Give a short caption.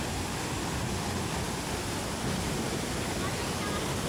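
Tall waterfall crashing into its rocky plunge pool: a steady, loud, even rush of falling water.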